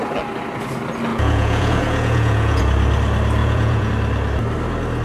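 Low, steady rumble of a vehicle engine that sets in suddenly about a second in and eases off near the end.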